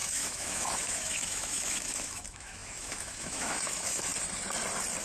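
Water hyacinth leaves rustling and water sloshing lightly as a man works his hands through the floating plants, with irregular small crackles.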